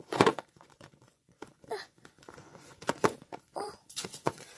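Handling noise from a small hard-plastic toy locker being gripped and tilted while someone tries to get its door open: a few separate sharp clacks and knocks, the loudest about half a second in, with faint rubbing between.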